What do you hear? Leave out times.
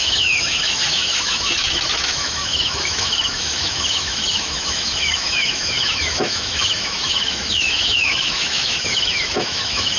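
Outdoor countryside ambience: birds calling.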